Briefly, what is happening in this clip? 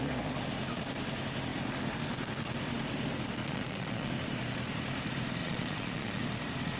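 Motorcycle engine and wind noise at cruising speed, heard from the rider's own bike.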